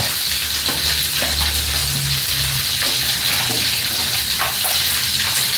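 Whole catfish deep-frying in hot oil in an aluminium wok: a steady sizzle with small crackles. A metal spatula knocks and scrapes lightly against the wok a few times as the fish are turned.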